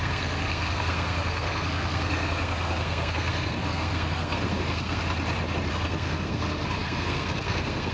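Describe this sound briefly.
A Mekong river cruise boat's engine running steadily underway, a constant low drone, with water rushing along the hull.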